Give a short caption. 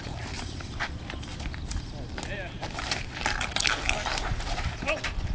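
Street hockey play on asphalt: hockey sticks clacking sharply and often against the ball and the pavement, with players' indistinct shouts now and then.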